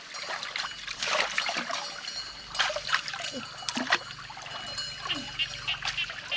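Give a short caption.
Hands groping through shallow, muddy stream water, stirring up irregular small splashes and trickles.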